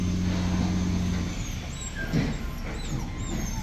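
Heavy engine of road-works machinery running steadily with a low hum, easing off after about a second and a half.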